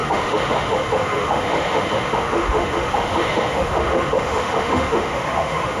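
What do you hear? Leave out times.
LGB G-scale model train coaches rolling over the track and a model bridge.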